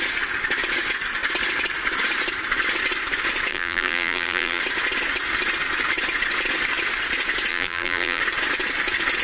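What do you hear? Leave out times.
Recorded Nakajima Sakae radial aircraft engine sound played through a hobby RC sound unit's two small speakers. The engine runs steadily.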